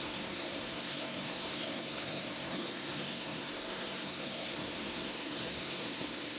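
Mushrooms and onions frying in oil in a pan, giving a steady, even sizzling hiss, with a faint steady hum underneath.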